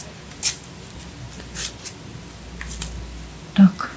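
Green floral tape rustling in the hands as it is stretched and wrapped around a beaded wire stem: four or so brief, soft rustles spread through.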